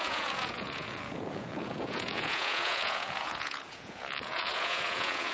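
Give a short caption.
Wind rushing over the microphone, mixed with the whooshing hum of a dual-line stunt kite's sail and lines as it swoops.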